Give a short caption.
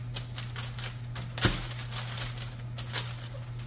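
Parchment paper and aluminium foil crinkling and rustling in irregular bursts as hands handle raw chicken pieces on them.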